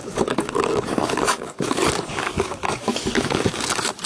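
Cardboard trading-card box being opened by hand and its foil card packs slid out: irregular scrapes, clicks and rustles of cardboard and pack wrappers.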